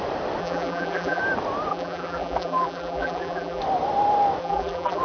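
Birds singing short whistled notes, one after another with pauses, one note held a little longer about three and a half seconds in, over a steady rushing noise like wind through the forest.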